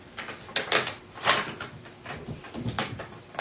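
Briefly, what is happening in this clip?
Clear plastic carrier sheet of heat transfer vinyl crackling and crinkling as it is rubbed with a squeegee and peeled off a wood panel.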